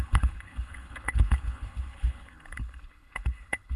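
BMX bike ridden at speed on a dirt track, heard through a helmet-mounted action camera: gusty wind rumble on the microphone with frequent irregular sharp clicks and knocks as the bike rattles over the ground.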